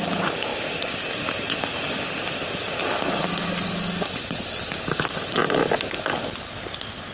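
Campfire embers crackling faintly with sparse pops, while skewered sausage slices roasting over the coals give a faint high squeak.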